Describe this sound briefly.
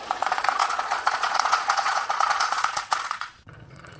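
A crowd of glass marbles rolling down a marble run, clattering and clicking against each other and against wavy wooden grooves and clear plastic channels and tubes.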